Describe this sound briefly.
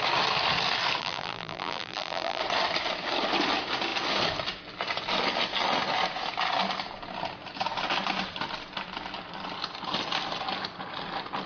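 Baking parchment paper rustling and crinkling in uneven spurts as it is peeled off a baked sponge sheet and the sponge is rolled up in it.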